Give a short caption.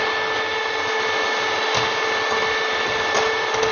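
Electric hand mixer whirring as its wire beaters whip egg whites to stiff peaks in a stainless steel bowl.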